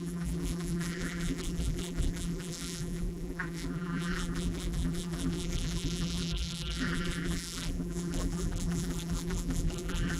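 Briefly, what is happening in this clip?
Faber-Castell Polychromos coloured pencil scratching faintly on paper in short, repeated strokes.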